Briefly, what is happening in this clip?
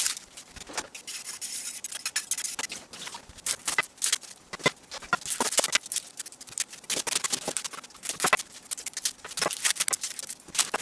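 Onions being peeled by hand at a plastic cutting board: their dry papery skins rustle and crackle, with irregular knocks and clicks from handling.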